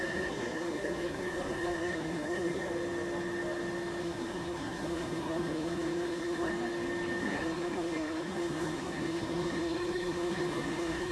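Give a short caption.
Vacuum pump of a robotic ice cream vending machine's suction gripper running.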